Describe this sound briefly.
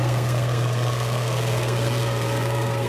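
Farm stock pulling tractor's engine running hard under full load as it drags a weight-transfer sled.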